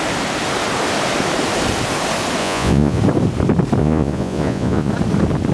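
Sea surf breaking and rushing through shallow water as a steady hiss. From about halfway through, a heavier, uneven low rumble of waves and wind gusting on the microphone joins in.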